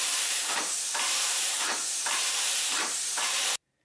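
Homemade compressed-air piston engine running at about 55 rpm: a loud hiss of air exhausting, swelling in regular pulses with each stroke. It cuts off abruptly near the end.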